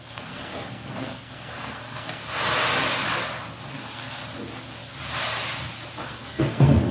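A suds-soaked sponge squeezed and wrung by hand in soapy water, wet squishing in two longer swells about two and a half and five seconds in. A louder, low wet thump comes about six and a half seconds in.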